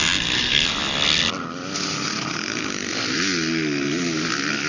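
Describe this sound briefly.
Motocross motorcycles racing, several engines revving hard, their pitch rising and falling again and again as the riders work the throttle, with sudden changes in the sound at a few points.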